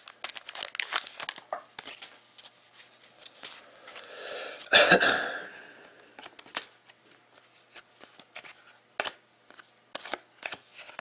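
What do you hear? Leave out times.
A foil trading-card pack being torn open and crinkled, with the cards inside handled and flicked against each other.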